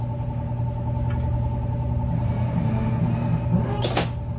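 An engine idling steadily with an even hum, and a single sharp click about four seconds in.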